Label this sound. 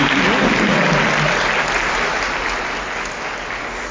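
applause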